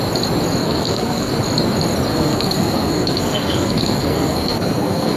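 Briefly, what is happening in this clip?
Rainforest insects trilling steadily in an even, pulsing rhythm over a constant low rushing background.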